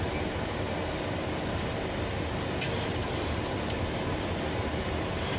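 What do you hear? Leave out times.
Steady flight-deck noise of a Boeing 737 in its climb after takeoff: a constant low rumble of airflow and engines, with a few faint clicks scattered through.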